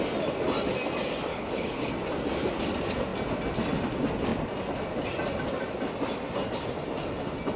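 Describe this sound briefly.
Norfolk Southern RoadRailer train, highway truck trailers riding on rail bogies, rolling past at close range. Its wheels make a steady rumble and clatter on the rails, with scattered short high-pitched noises.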